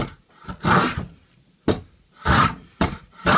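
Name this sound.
hand tool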